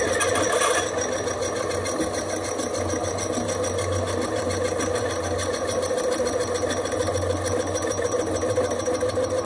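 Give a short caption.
Holbrook C8 metal lathe running steadily under power while a carbide tool takes a light cut of about ten thou on a metal bar.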